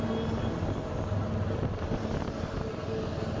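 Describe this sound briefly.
Royal Enfield Hunter 350's 349 cc single-cylinder engine running steadily through its stock exhaust while under way, heard from the rider's seat.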